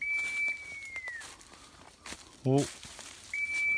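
A long whistled note, held level and then falling away at the end, heard twice: the first just after the start, lasting about a second, the second starting near the end. A handler's whistle to a pointing bird-dog pup.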